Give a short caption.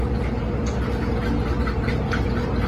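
Fork whisking raw eggs in a paper bowl: faint, irregular light ticks and scrapes over a steady low hum.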